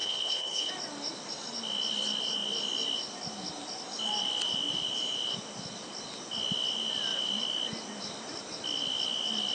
Crickets at night (1)
Crickets at night.
Location: Nono, Cordoba, Argentina.